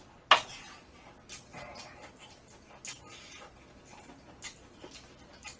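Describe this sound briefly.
Wooden chopsticks and a spoon clicking and scraping against a metal serving tray.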